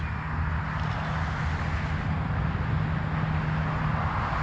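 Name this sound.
engine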